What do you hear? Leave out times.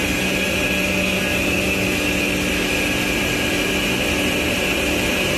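MF-550 six-function automatic edge banding machine running on a test run, its motors giving a steady hum with a higher whine as a board panel is fed through.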